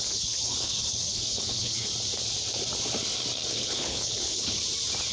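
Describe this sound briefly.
Steady high-pitched chorus of night insects, with scattered clicks and knocks.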